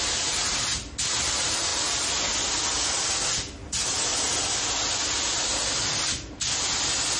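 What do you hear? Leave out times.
Gravity-feed spray gun hissing steadily as orange base colour is sprayed onto a car bonnet.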